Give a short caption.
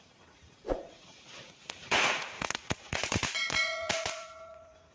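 Assorted small firecrackers going off one after another along a row.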